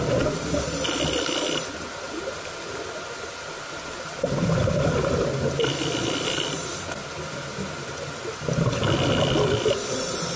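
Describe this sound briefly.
Underwater sound through a camera housing: a scuba diver's regulator breathing.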